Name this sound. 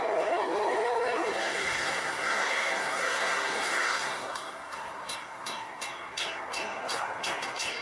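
train horn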